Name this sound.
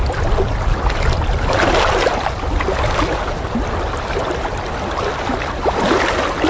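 lake water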